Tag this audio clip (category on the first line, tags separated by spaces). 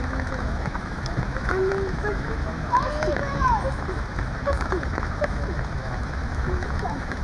Soundscapes > Nature
natural-soundscape modified-soundscape field-recording artistic-intervention weather-data alice-holt-forest phenological-recording sound-installation raspberry-pi soundscape data-to-sound nature Dendrophone